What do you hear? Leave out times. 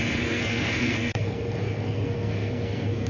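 Case IH 5140 Axial-Flow combine running steadily while harvesting corn.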